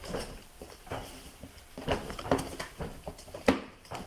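Black plastic divider knocking and clicking against the walls and slots of a Milwaukee Packout toolbox drawer as it is handled and dropped into place: a string of irregular knocks, the sharpest near the end.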